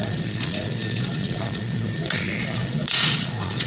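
The plastic latch of a GoPro Hero 6 frame mount being worked open by hand: light handling clicks, a sharp click a little past two seconds in and a louder snap a little after three seconds, over a steady low hum.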